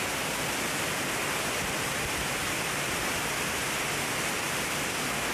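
Waterfall pouring into its pool: a steady, even rush of falling water.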